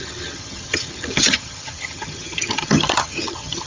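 A few faint, brief clicks and rustles of craft supplies being handled: a sheet of paper and a small plastic-wrapped ink pad. The sharpest click comes about three seconds in.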